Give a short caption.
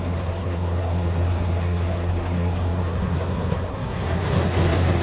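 Kubota rice combine harvester running steadily as it cuts and threshes rice: a continuous diesel engine hum with the clatter of the machinery.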